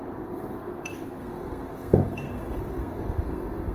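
Small glass bowls and a spoon clinking against the mixing bowl and the table as ingredients are tipped in: a few light clinks with a brief ring, and one louder knock about two seconds in, over a steady low hum.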